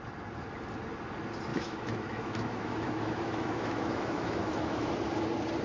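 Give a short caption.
Class 45 'Peak' diesel locomotive.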